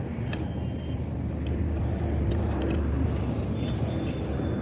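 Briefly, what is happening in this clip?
A Powertrac Euro 50 tractor's diesel engine idling with a steady low rumble. Now and then a hoe knocks and scrapes in dry, stony dirt.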